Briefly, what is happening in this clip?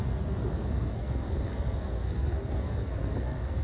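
Steady running noise heard inside a JR Takasaki Line commuter train car travelling at speed, a continuous deep rumble with no breaks.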